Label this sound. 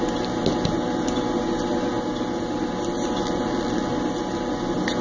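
polish bottle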